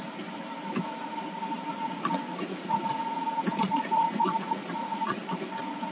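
Soft, irregular computer keyboard key clicks as a few words are typed, over a faint steady high hum.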